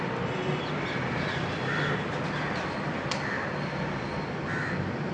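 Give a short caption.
Crows cawing repeatedly over a steady outdoor background.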